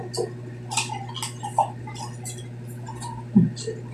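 Close-miked chewing of fried pork intestines: faint, irregular crisp clicks and crunches, several a second, over a steady low hum, with a soft low thump about three and a half seconds in.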